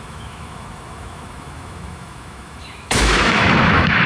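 A single .338 Lapua Magnum rifle shot about two and a half seconds in, a sharp blast followed by a loud lingering rush of sound that fades slowly.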